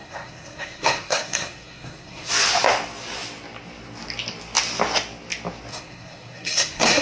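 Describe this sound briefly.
Scissors cutting into a cardboard shipping box and its packing tape.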